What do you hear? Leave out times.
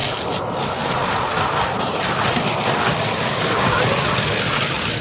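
Lego train running past on plastic track.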